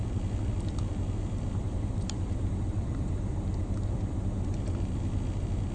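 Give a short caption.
Steady low rumble of an idling vehicle engine.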